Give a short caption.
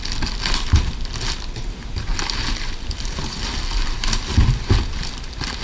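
Clear plastic air-column cushion packaging crinkling and rustling as hands pull and open it, with a few sharper knocks along the way.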